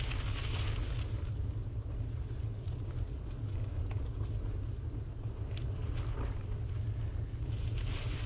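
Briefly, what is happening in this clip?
Wind buffeting a camera microphone on a moving bicycle: a constant heavy rumble.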